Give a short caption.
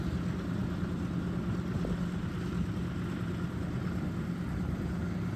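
Twin Pratt & Whitney R-1830 radial engines of a 1942 Douglas C-47A (DC-3) running with the propellers turning, a loud steady drone.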